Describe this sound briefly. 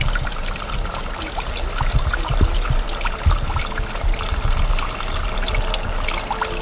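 Spring water of the young Ruhr at its source, babbling and trickling over stone steps in a small, steady flow.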